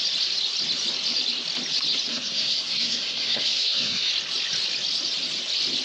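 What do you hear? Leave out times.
Water splashing and dripping at the side of a boat as a hooked zander is brought in and lifted out by hand, with a few short splashes. A steady high hiss runs underneath.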